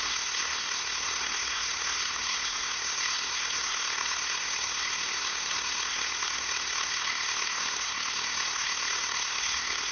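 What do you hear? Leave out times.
Xiaomi Mi portable electric air compressor running at a steady, unchanging pitch as it pumps air into a motorcycle's front tyre, the pressure rising from 22 PSI.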